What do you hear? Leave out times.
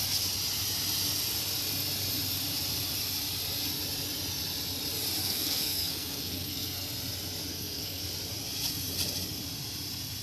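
Tractor-powered pesticide sprayer at work.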